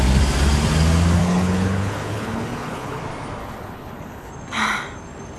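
A car pulling away: its engine note rises a little as it accelerates, then fades steadily into the distance over about four seconds. A short breathy sound, like a sigh, comes about four and a half seconds in.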